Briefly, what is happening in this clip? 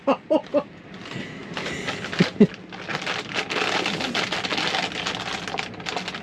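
A few short bursts of laughter.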